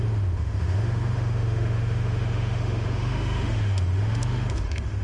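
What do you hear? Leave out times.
ATV engine running while riding off-road, its revs rising and falling repeatedly.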